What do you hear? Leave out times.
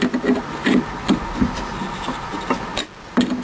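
The plastic body of a Dremel-type rotary tool being screwed by hand into a freshly threaded cast-iron holder chucked in a lathe: irregular rubbing and scraping as the threads engage, with a few light clicks.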